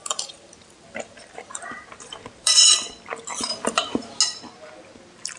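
Metal spoon and fork clinking and scraping on a ceramic plate while eating fried noodles, with mouth and chewing sounds between. The loudest is a sharp noise of about half a second just past halfway.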